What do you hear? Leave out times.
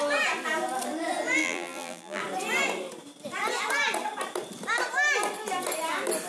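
Many children talking and calling out over one another in lively group chatter.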